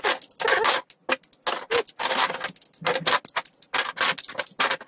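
Hard plastic GraviTrax curved tiles clicking and clacking against each other and the tabletop as they are counted out and stacked. The clicks come quickly and irregularly.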